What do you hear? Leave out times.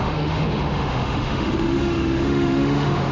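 Dirt bike engine running under changing throttle.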